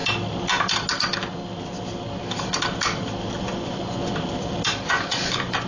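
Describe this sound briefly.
Irregular metallic clinks and ticks of a line wrench on the clutch hydraulic line fitting as it is threaded and tightened into the slave cylinder, over a steady hum.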